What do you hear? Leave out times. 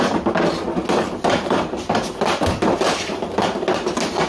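Hockey stickhandling on a garage dryland floor: a rapid, continuous clatter of the stick blade tapping a puck and the hard floor.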